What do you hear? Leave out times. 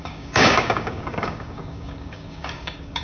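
Hand work on a two-stroke engine's piston and rings: rubbing and scraping of parts being handled.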